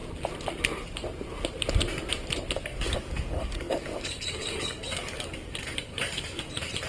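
Footsteps crunching through dry leaf litter and twigs: a run of short, irregular crackles and snaps.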